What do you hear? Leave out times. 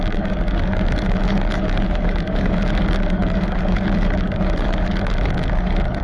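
Loud, steady wind rush and rumble on the microphone of a camera on a bicycle coasting fast downhill.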